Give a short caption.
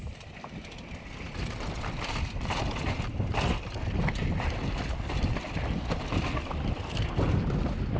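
Mountain bike rolling fast down a dirt singletrack: tyres on loose dirt, with the chain and frame rattling and knocking over bumps and wind buffeting the microphone.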